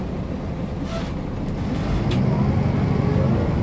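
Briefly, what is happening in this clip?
MAN NG 262 articulated bus's diesel engine running.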